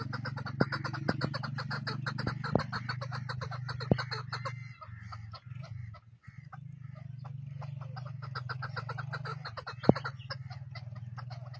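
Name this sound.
partridge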